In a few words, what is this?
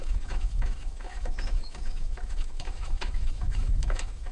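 clicks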